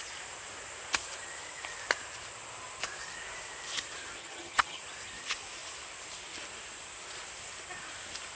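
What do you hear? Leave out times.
Steady high-pitched insect drone, with sparse sharp clicks and crackles of footsteps on dry leaves and twigs.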